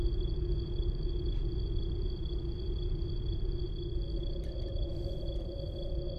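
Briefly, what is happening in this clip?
Low rumbling drone with steady high-pitched tones held throughout.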